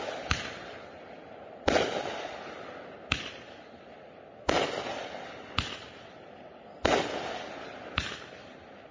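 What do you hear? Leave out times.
Raccoon Fireworks Bird of Paradise 42-shot, 500-gram cake firing.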